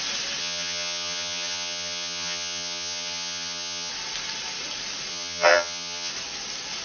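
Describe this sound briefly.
Yakisoba noodles and cabbage sizzling on a hot steel teppanyaki griddle, with metal spatulas scraping and clicking against the plate as the food is tossed.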